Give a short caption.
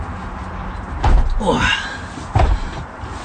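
A heavy Cat portable generator bumped and set down on the rubber cargo liner of an SUV's cargo floor while being lifted in. There are several dull thumps.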